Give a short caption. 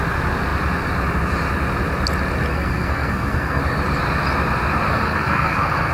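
Steady low rumble of vehicle noise with a hiss over it, holding an even level throughout.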